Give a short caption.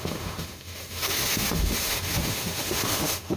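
Cardboard carton and plastic wrapping being handled as a stand fan is unboxed: flaps scraping and bumping, with the plastic bag around the fan parts crinkling. Irregular rustles and knocks.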